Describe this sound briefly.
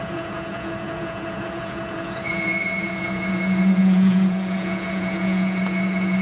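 Metal lathe running with a parting tool cutting into an aluminium bar, with a steady whine from the cut.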